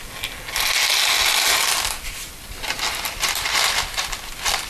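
Expanded clay pebbles crunching and clicking against each other and the plastic pot as gloved hands press them in around a plant's base. The sound comes as a few short spells of gritty rustling with scattered clicks.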